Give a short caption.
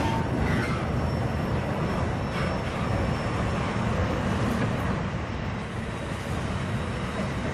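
Double-stack container freight train rolling past, its steel wheels rumbling and clanking on the rails with a thin squeal here and there, slowly growing quieter as it draws away.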